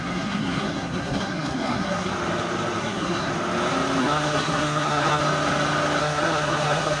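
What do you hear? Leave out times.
Vitamix blender motor switching on and running steadily, blending a thick smoothie of kale, fruit, peanut butter and almond milk.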